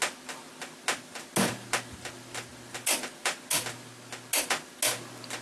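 Late-1970s Pioneer stereo receiver, powered up, giving a faint low mains hum that comes and goes. It is broken by irregular sharp clicks, a few of them loud, as the front-panel knobs are worked.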